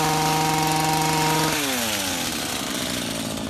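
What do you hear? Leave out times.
Stihl pole hedge trimmer running at full speed while its blades cut through holly, its pitch dipping briefly a few times.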